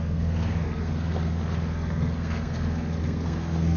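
Sailboat's engine running steadily under way, with water churning in the propeller wash at the stern.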